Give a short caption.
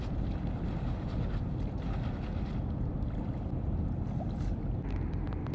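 Wind buffeting the microphone, with water sloshing and splashing around a person wading in a pond and handling a fish net. A faint steady hum runs underneath.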